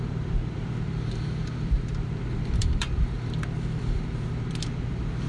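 Scattered sharp metal clicks and clinks of a socket ratchet being worked on the injector hold-down clamp bolts of a Detroit Diesel 6V92, over a steady low hum.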